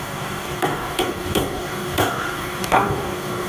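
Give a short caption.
Hammer blows on the metal handle bracket of a wooden pallet toolbox: sharp strikes in short runs, three quick ones and later four, with single blows between. A faint steady low tone hangs on after the last blow.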